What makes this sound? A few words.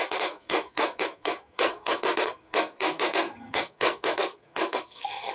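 toy pan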